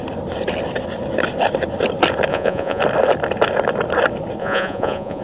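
Camera handling noise: a steady hiss with irregular scraping and clicking, busiest from about a second in.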